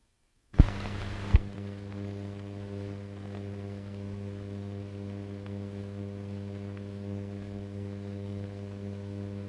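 Hum and hiss of an old 1940 optical film soundtrack running with no programme on it. It starts after a second of silence with a click, a second click follows shortly after, and then a steady low hum goes on with faint crackles.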